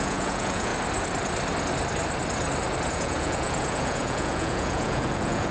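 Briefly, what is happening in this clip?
City street traffic: a steady, unbroken wash of passing motor vehicles.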